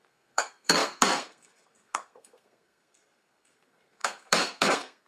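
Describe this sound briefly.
A hammer driving a hole punch through leather: loud, sharp knocks, mostly in quick groups of three with single lighter taps between.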